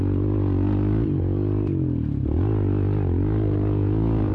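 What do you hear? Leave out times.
Small Kawasaki KLX dirt bike's single-cylinder four-stroke engine being ridden hard, its pitch constantly rising and falling as the throttle is opened and backed off.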